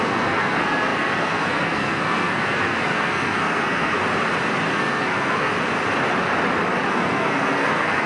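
Steady, loud machinery noise of a running production line, with boards carried past under the inkjet print head.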